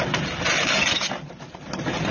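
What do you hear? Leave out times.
Excavator engine and hydraulics running while its drum cutter attachment spins in the air.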